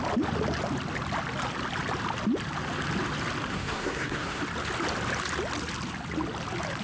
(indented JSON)
{
  "title": "Detroit, MI, USA - Soothing Waves on Belle Isle Beach",
  "date": "2013-04-19 10:30:00",
  "description": "This clip is a straight-through take of soothing waves washing ashore at Detroit's Belle Isle park. This approach is designed to present the field recording in its original, sparkling audiophile quality. I am lucky enough to currently have access to the amazing CROWN SASS stereo mic, which captures great audio motion as your subject (here its waves and light boating ambiance)moves from one channel to the other. This recording was made on the far tip of Belle Isle that points out towards Lake St. Clair, with the Crown MIC secured just 1-2 feet away from the water's edge. Wind screen and low cut were utilized to reduce wind noise. Was an ideal recording day, good warm weather with relatively little wind or airplane interference.",
  "latitude": "42.35",
  "longitude": "-82.95",
  "altitude": "180",
  "timezone": "America/Detroit"
}